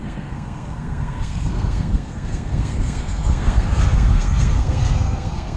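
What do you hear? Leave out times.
Freewing F-22 Raptor 90mm electric ducted-fan RC jet flying past overhead.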